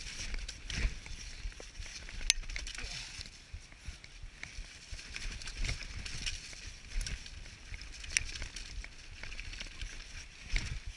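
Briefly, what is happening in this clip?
Mountain bike riding fast down a rough dirt forest trail: tyres rumbling over the ground and the bike rattling, with frequent knocks as it hits roots and stones.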